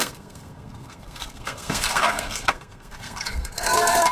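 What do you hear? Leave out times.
Aluminium scrap pieces clinking and knocking together as they are handled, a string of light metallic knocks.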